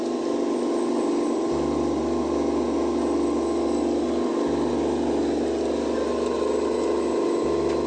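Tamiya Globe Liner RC truck driving, its drive giving a steady mechanical hum that holds an even pitch.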